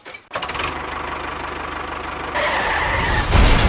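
An engine running with a fast, even pulse. It grows louder about two and a half seconds in, and a heavy low thud comes a second later.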